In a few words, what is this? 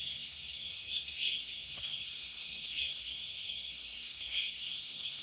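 insects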